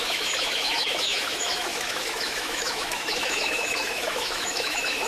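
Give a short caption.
Steady rushing noise like running water.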